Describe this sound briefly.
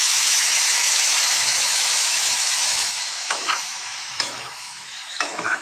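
Raw shell-on shrimp hitting hot butter in a frying pan.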